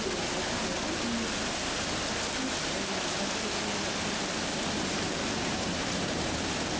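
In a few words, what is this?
rain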